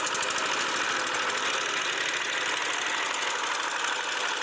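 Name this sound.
diesel engine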